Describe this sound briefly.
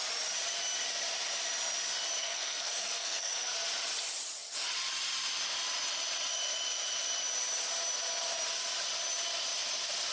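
Wen portable band saw's motor running as its blade cuts through an aluminum wheel, a steady noisy grind with a constant whine.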